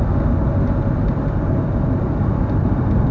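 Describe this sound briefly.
Car driving through city traffic: a steady low rumble of road and engine noise.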